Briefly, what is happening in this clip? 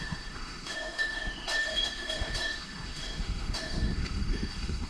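Animal calls in the open.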